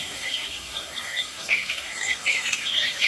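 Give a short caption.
Many birds chirping and twittering.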